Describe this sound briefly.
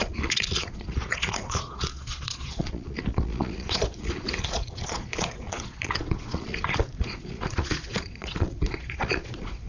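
A person biting and chewing soft sweet bread, eating sounds with a dense run of small wet clicks and smacks and no pause.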